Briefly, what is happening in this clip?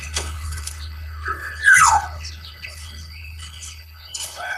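Birds calling.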